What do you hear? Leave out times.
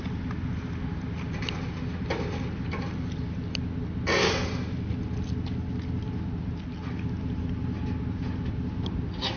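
An engine idling steadily with a low hum throughout.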